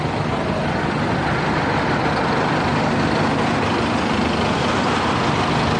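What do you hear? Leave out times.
Road traffic on a busy city street.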